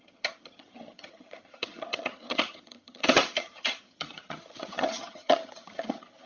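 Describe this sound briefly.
Scissors snipping the thin wires that hold a plastic toy dump truck to its cardboard packaging, with the toy and cardboard knocking and rattling as it is freed. The sound is a string of irregular sharp clicks.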